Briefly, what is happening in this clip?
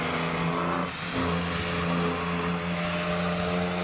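Sports cars driving hard past on a race track one after another, engines revving up and down through the gears.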